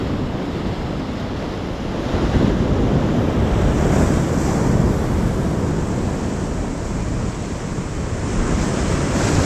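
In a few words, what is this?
ocean waves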